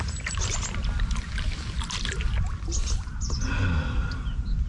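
Kayak paddle blades dipping and pulling through calm water, with splashes and drips. A steady low rumble runs underneath.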